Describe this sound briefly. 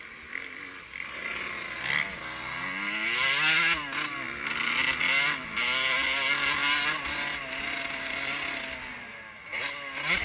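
Motocross dirt bike engine heard up close from the bike itself, revs repeatedly rising and falling as it is ridden round the track.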